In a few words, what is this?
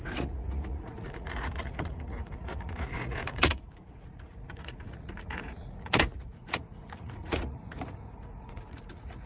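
dashboard trim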